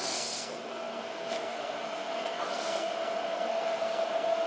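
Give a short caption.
Steam locomotive rolling slowly through a depot yard.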